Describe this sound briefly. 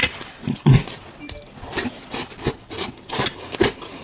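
Close-up biting and chewing of a crisp fried chicken cutlet wrapped in lettuce: irregular crunches and crackles.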